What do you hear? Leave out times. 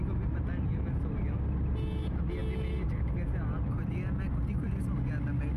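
Loud, steady engine and road rumble inside a moving vehicle's cabin, which is very noisy.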